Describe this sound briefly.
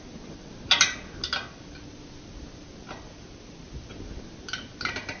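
Irregular metallic clicks and clinks, some ringing briefly, as the chain and steel fittings of a homemade bandsaw mill's lift mechanism are tightened by hand with tools.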